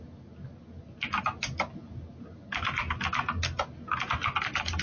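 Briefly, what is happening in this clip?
Typing on a computer keyboard in bursts of quick keystrokes with pauses between.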